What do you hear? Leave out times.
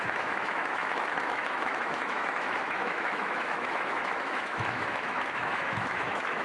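Audience applauding steadily: many people clapping in a hall after a speaker says thank you and ends his speech.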